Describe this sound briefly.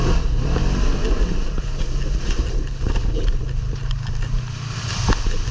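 ATV engine running steadily while under way.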